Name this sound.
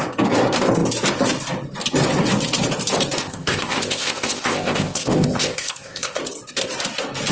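rain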